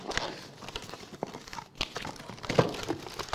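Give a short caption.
Foil-wrapped trading-card pack being crinkled and torn open, a long run of rustling and crinkling.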